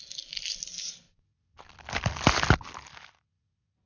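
Foley crunching and tearing in two stretches, the first about a second long, the second about a second and a half with a few sharp cracks.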